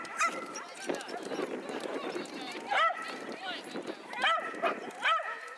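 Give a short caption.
A black-and-tan terrier barking over and over in short barks, demanding a ball held up out of its reach, with people talking in the background.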